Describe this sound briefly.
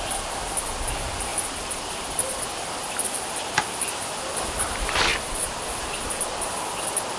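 Insects chirping in a rapid, high-pitched pulsing rhythm, with a few soft thuds and a couple of sharp clicks from the stretcher tent's frame and canvas being handled.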